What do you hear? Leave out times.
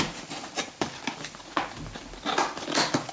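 Hands handling and opening a cardboard box: a scatter of light taps, scrapes and rustles of cardboard.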